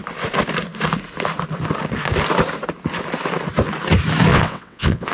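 Footsteps on packed snow and ice-fishing gear being handled at a loaded sled: faint, irregular crunches and knocks, with one louder clunk about four and a half seconds in.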